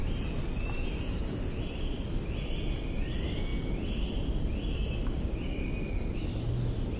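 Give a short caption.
Tropical rainforest ambience: a steady high-pitched insect drone.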